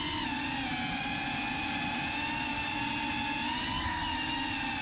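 FPV racing quadcopter's brushless motors and propellers whining at a steady throttle, a high-pitched motor tone with overtones that holds nearly level, dipping slightly about one and a half seconds in.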